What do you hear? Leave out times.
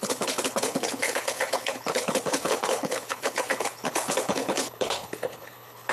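A seasoning shaker rattles in quick taps as sesame seeds are shaken out.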